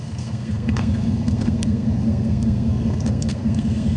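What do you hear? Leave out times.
Johnson 200 hp two-stroke V6 outboard idling steadily out of the water, water spraying from its lower unit.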